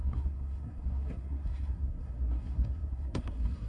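Small stainless-steel hardware being handled: a few light clicks and one sharper metal knock about three seconds in, over a steady low rumble.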